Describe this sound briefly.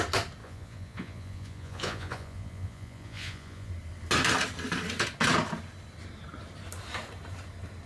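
Hard plastic parts of a Roomba robot vacuum being handled and unscrewed with a screwdriver: scattered clicks and knocks.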